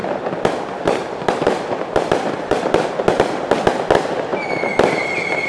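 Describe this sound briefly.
Fireworks display.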